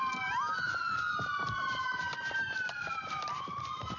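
Police car sirens wailing, more than one at once, each pitch sliding slowly down and then sweeping quickly back up, with scattered short knocks and clicks.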